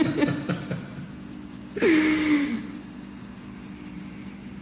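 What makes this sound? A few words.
laughter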